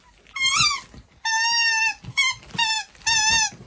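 Alaskan Malamute puppy whining: a run of about five high-pitched squeals, the longest held for about half a second.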